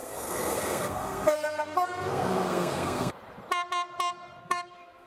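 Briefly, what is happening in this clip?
Horns of several British trains, one after another: quick runs of short toots and some longer held blasts, stepping between a high and a low note, with the noise of passing trains between them.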